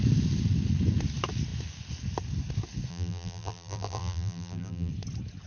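Potato pieces tipped into a metal pan of cooking masala over a campfire, then stirred with a steel ladle: a faint sizzle, and several sharp clicks of the ladle against the pan between about one and three and a half seconds in. A low rumble runs underneath throughout.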